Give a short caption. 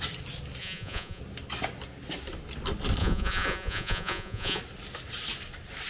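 Small objects being handled: scattered light clicks, clinks and rustles.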